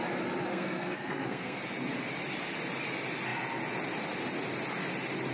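Steady, loud running noise of AAC block plant machinery, with a motor whine rising at the start.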